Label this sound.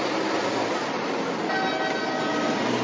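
hammer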